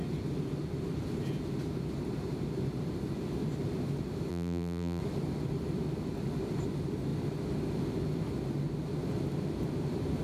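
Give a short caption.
Steady cabin noise of an airliner in flight: engine drone mixed with the rush of air past the fuselage.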